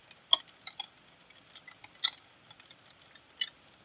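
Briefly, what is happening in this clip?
Rain dripping onto a hard surface close to the microphone.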